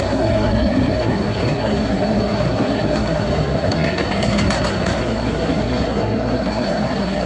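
An N scale model switcher locomotive running along the track with a string of tank cars. It makes a steady, even whine of its small motor and wheels, with a few faint clicks about four and a half seconds in.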